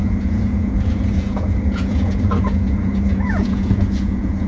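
Three-week-old beagle puppies giving a few faint, short whimpers around the middle, over a steady low hum.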